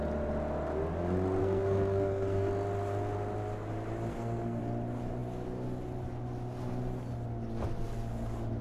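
Outboard motor on a small aluminium tinny running under way; about a second and a half in the revs rise as it is throttled up, then hold steady.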